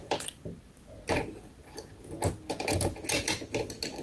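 Irregular light metal clicks and taps as a walking foot is fitted to a sewing machine's presser bar and its screw is turned.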